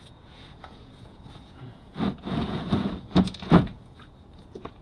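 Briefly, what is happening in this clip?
Knocks, scrapes and a sharp click of metal parts and tools being handled during work on a transmission pan.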